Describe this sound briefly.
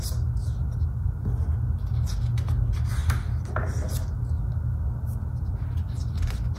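Pages of a large art book being turned and handled by hand, paper rustling and flapping several times, over a steady low hum.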